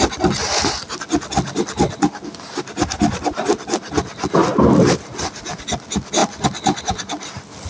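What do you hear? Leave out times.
A coin scratching the silver coating off a Gratta e Vinci scratch card in quick, repeated strokes.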